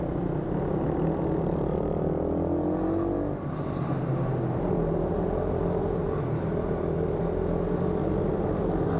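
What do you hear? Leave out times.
YCF 88 cc four-stroke mini-moto engine running under the rider, its note rising and falling several times with the throttle, with other mini bikes running close by.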